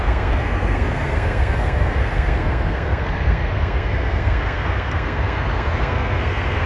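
Distant jet airliner's engines at takeoff thrust during its takeoff roll: a steady noise with a heavy low rumble.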